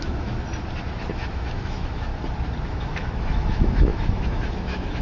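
German shepherd-type explosive-detection dog panting and sniffing as it works along the trailers, with a soft thump about four seconds in.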